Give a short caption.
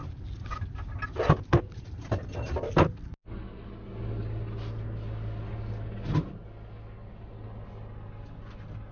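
A rubber V-belt being worked off a blower pulley by hand: scattered knocks, clicks and rubbing against the pulley and sheet-metal fan housing, over a steady low hum.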